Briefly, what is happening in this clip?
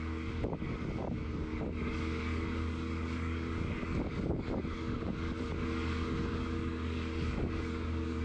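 Ventrac 4500Z compact tractor's diesel engine running steadily under a KX480 snowblower attachment.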